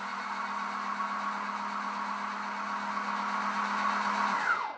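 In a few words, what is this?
coffee grinder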